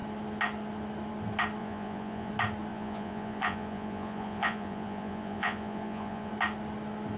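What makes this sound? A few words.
pedestrian signal ticker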